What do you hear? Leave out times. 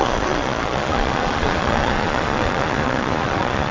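City street traffic.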